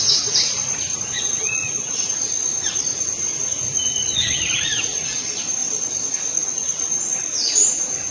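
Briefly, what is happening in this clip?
Woodland ambience: a steady high insect trill, with scattered short bird chirps and a few quick rattling trills.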